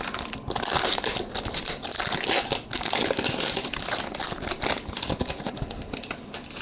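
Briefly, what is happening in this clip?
Foil trading-card pack wrapper being crinkled and torn open by hand, an irregular crackling with sharper rips.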